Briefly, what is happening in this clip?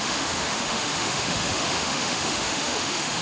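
Sheet-wave surf simulator running: a steady, loud rush of pumped water sheeting up the ramp and breaking into whitewater around the bodyboards.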